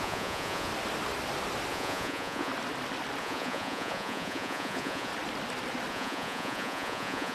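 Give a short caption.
Mountain creek rushing and splashing over rocks and small cascades, a steady rush of water.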